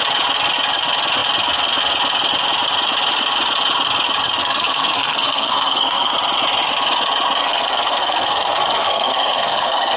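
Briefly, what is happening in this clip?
Steady whirring running noise of an OO-scale model train, heard from the camera truck riding on it.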